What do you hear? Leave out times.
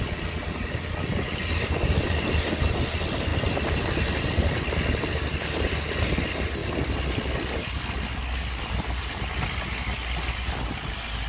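Motorboat under way on open water: its engine running with a steady deep rumble under an even rushing hiss of water and air.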